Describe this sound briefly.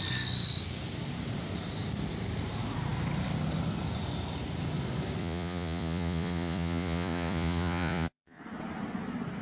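Road traffic: cars, trucks and motorcycles running past on a busy street.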